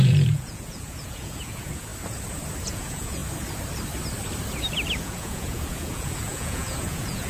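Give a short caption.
A lioness in heat calling for mates.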